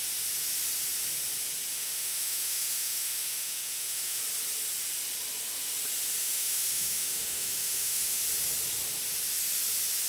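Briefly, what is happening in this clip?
Gravity-feed airbrush spraying Indian ink: a steady hiss of compressed air from the nozzle, swelling and easing slightly.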